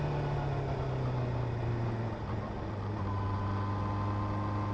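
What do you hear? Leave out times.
Suzuki GSR 750's inline-four engine pulling up through the revs and easing off again and again through the bends, its pitch rising and falling, over a steady low rumble of wind on the microphone.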